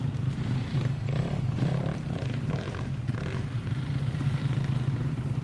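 Dirt bike engines running steadily as the bikes ride slowly over rocky ground.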